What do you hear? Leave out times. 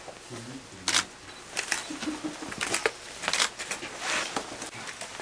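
A praying man's palms rubbing together, giving short dry rustles again and again.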